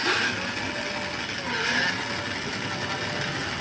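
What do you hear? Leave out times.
Electric drive motor and plastic gearbox of a children's ride-on toy vehicle running.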